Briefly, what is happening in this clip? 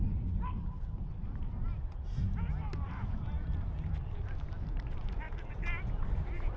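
Voices calling out across a football field, scattered and indistinct, over a heavy, uneven low rumble on the microphone.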